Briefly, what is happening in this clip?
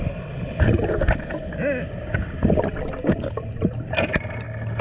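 Underwater sound picked up by a diver's camera: gurgling water and bubbles with wavering, gliding tones and scattered sharp clicks and knocks.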